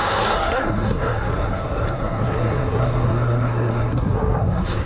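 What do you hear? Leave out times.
Ferrari F12 Berlinetta's 6.3-litre V12 exhaust running under way, heard from the rear bumper.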